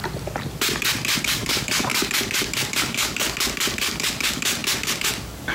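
Pump bottle of e.l.f. Mist & Set makeup setting spray spritzed onto the face in a long run of quick misting puffs, about six a second. The puffs start about half a second in and stop about a second before the end.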